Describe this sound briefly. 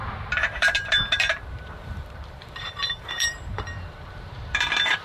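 Woven wire fence and metal fence hardware clinking and jangling in short bursts as the wire is handled and fastened to the posts by hand.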